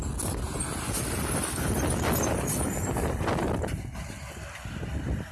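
Diesel front-loader garbage truck passing close by and crossing railroad tracks: engine and tyre noise loudest in the middle, with a few knocks as it rolls over the rails, then fading as it pulls away.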